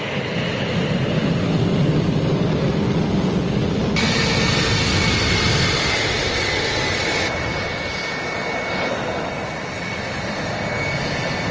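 Sukhoi Flanker-type twin-engine fighter jet in flight, heard from an onboard camera: a steady, loud rush of engine and airflow noise. Its tone changes abruptly about three and a half seconds in and again about seven and a half seconds in, with a thin steady whine running through the later part.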